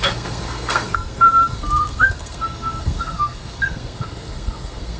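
A few sharp clicks, then a person whistling a short tune of brief notes that step up and down in pitch, over a low steady hum.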